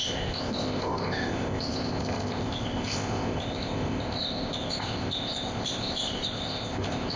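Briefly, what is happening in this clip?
Basketball shoes squeaking on a hardwood court again and again as players run and change direction, with a few sharp knocks, over a steady hall noise.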